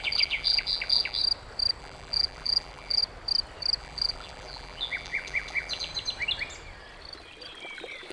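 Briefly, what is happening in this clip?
Birdsong.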